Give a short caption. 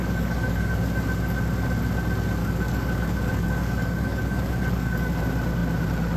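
Holder compact tractor's engine running steadily while mowing, with a steady high whine over the engine drone.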